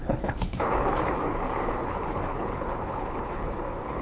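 A short laugh, then from about a second in a steady rushing noise: road and engine noise inside a patrol car travelling at speed on a freeway, from its in-car camera.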